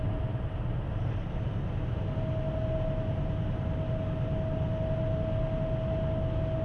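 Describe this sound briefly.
Semi-truck cab interior at highway cruising speed: the diesel engine's steady low drone mixed with tyre and road noise, with a faint constant whine above it.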